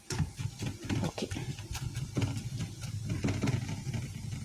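Hand tossing sliced bitter gourd rounds in a little jaggery water in a steel bowl: faint, irregular wet clicks and splashes of the slices against each other and the bowl.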